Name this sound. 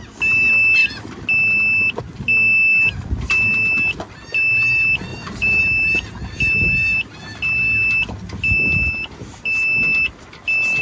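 engine alarm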